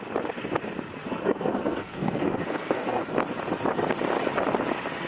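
Caterpillar C15 inline-six twin-turbo diesel of a Kenworth W900L semi truck running, with its catalytic converter removed and the exhaust straight-piped; a steady, rapid throbbing.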